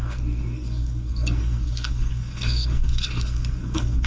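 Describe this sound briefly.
Handling of a Lyman trigger pull gauge and the rifle: scattered light clicks and taps.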